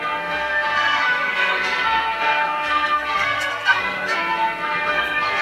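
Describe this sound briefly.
A 20 cwt ring of eight church bells being change rung, heard from the ringing chamber below: a continuous, even stream of overlapping bell strokes.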